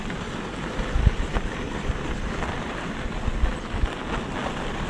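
Wind rushing over the microphone and bicycle tyres rolling on a winter trail while riding, with a couple of deep wind buffets.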